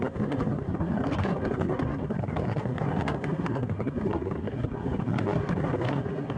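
Steady wind rush and road noise from a moving vehicle, with wind buffeting the microphone in short gusts.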